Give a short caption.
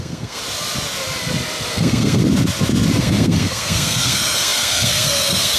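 Cordless drill running steadily with a faint whine as it bores a half-inch hole through the side of a plastic garden sprayer tank.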